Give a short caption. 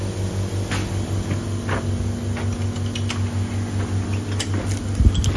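Low, steady machine hum with a fast even pulse, broken by a few sharp metal clanks and clicks as a camlock hose fitting is handled and coupled.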